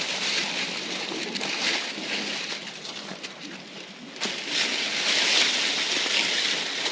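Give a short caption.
Dry corn stalks and their dead leaves rustling and crackling as they are cut and pulled from a standing patch.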